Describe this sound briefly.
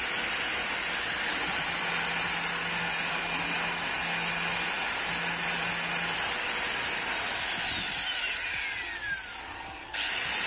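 A new Maktec MT90 540-watt, 12,000 rpm angle grinder running free without load, giving a high whine.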